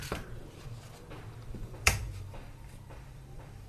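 Plastic pattern rulers clicking and tapping on the cutting table as they are moved and set down, with one sharp click about two seconds in.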